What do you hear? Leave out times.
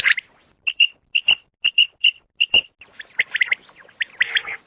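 Common quail calling: runs of short, evenly spaced, clear high notes alternate with denser, harsher bursts of calls.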